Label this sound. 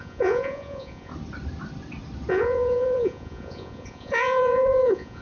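cat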